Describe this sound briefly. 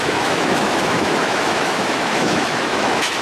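Category 4 hurricane eyewall winds and rain blowing hard, with gusts hitting the microphone.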